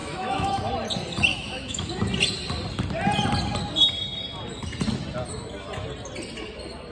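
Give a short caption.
A basketball bouncing on a hardwood court amid indistinct players' voices and calls, echoing in a large gym hall.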